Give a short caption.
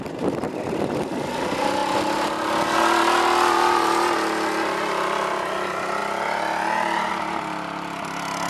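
A homemade go-kart's lawn mower engine running at speed as the kart drives back and forth.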